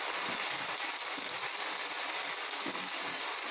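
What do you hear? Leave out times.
Sunsunia saag (water clover leaves) sizzling in hot oil in a kadai, with a steel spatula now and then scraping and clicking against the pan as the leaves are stirred.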